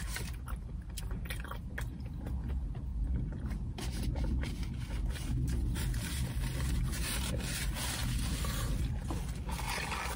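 Close-up chewing and crunching of a mouthful of crispy fried chicken sandwich, with small wet mouth clicks, and a paper napkin rustling near the middle.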